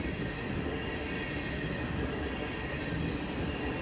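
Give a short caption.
Railroad tank cars of a freight train rolling past close by: steady rumble and clatter of steel wheels on the rails.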